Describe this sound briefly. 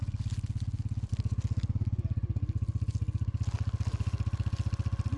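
A vehicle engine idling steadily close by.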